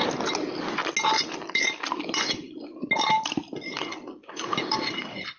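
A fork clinking and scraping against a bowl while spaghetti is twirled up, in quick irregular taps, some with a short ring after them.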